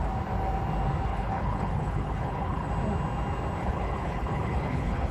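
Kawasaki Heavy Industries & Nippon Sharyo C751B electric multiple unit running between stations, heard from inside the passenger car: a steady low rumble of wheels on rails.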